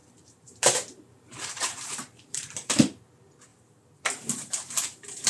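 Scattered clicks and rustles of small objects being handled on a tabletop, in short clusters, with a brief voice-like sound near the end.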